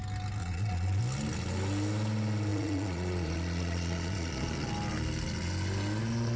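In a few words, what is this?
car engine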